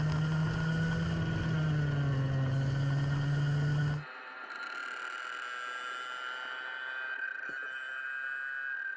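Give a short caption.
Go-kart engine heard from on board, running hard with its pitch falling and rising as the kart slows for corners and speeds up again.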